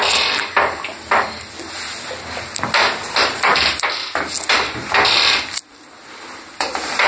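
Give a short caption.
Irregular knocks and clatter of a toy excavator banging against a bathtub.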